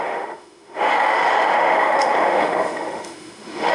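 A carbon arrow tipped with a Magnus Black Hornet broadhead spinning on an arrow spinner's rollers: a steady whirring rush, heard in two spins. The second starts about a second in and slowly dies away by about three and a half seconds. The arrow spins pretty good, a sign that the insert and broadhead run true.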